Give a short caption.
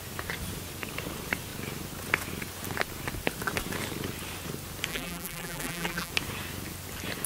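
A cat purring faintly, with soft clicks and scratchy licking sounds as it mouths and rubs its face on a rubber grooming brush.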